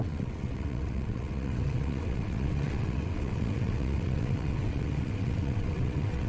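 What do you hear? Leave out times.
Steady low rumble of road and engine noise inside a moving car's cabin, at an even level.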